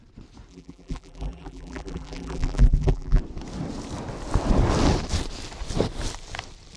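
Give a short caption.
Close-up handling noise on a lavalier microphone.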